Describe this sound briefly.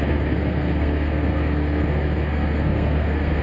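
Cessna 172's piston engine and propeller running in cruise, heard from inside the cabin as a steady, unbroken drone that is strongest at the low end.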